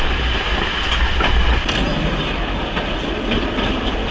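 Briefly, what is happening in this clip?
Narrow-gauge passenger train rolling along the track, heard from an open carriage window.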